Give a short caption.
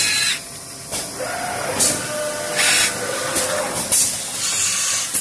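Automated pneumatic wire-processing machinery cycling: short bursts of compressed-air hiss from valves and cylinders, with sharp clicks of grippers and actuators.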